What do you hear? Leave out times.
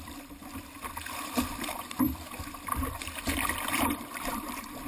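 A jet ski's engine idles with a steady hum while water slaps and sloshes against its hull, with buffets of wind on the microphone.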